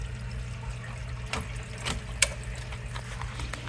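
Water trickling and dripping in an aquarium sump, faint and steady over a low hum, with a few sharp ticks, the loudest about two and a half seconds in.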